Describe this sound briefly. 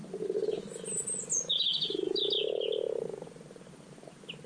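Common frogs (Rana temporaria) croaking in a pond.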